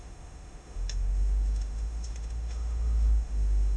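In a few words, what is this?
hand tools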